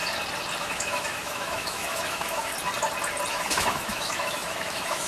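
A cat chewing and tearing at crinkly green paper: a run of small, irregular crackles and clicks, loudest about four seconds in.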